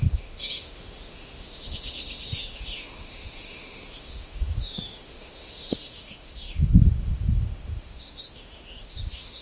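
Small songbirds chirping and trilling, several calls overlapping. A low rumble on the microphone comes about six and a half seconds in.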